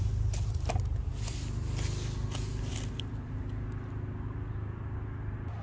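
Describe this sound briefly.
A motor vehicle's engine running with a steady low hum that gradually grows quieter, with a few sharp clicks and taps scattered over it.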